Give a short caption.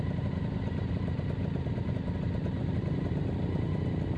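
Yamaha SS motorcycle engine running steadily under way, with a dense low rumble.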